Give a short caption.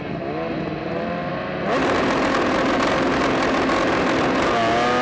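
Onboard sound of a racing superbike at speed, its BMW S1000RR inline-four engine note climbing in steps through quick upshifts over heavy wind rush.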